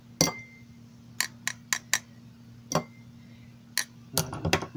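Scattered sharp clicks and ticks from a hair straightener's heated plate with water drops on it, a few followed by a brief ring, over a faint steady hum. The water is beginning to heat toward boiling on the plate.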